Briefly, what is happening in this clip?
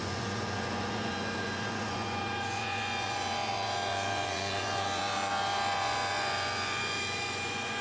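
US Concepts Hauncher notching machine running, its cutters whining over a steady motor hum as it cuts finger-joint notches in the ends of wooden beehive box boards.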